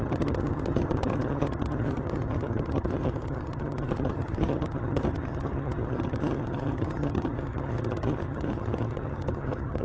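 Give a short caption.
Car road and engine noise inside the cabin, picked up by a dashcam and played back many times faster than real time, so it comes through as a steady rumble broken by many small clicks.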